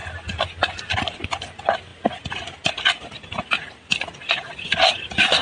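Spoon stirring thick idli batter in a stainless steel vessel, knocking against the pot's metal side in irregular clacks about twice a second, with wet scraping of the batter between them.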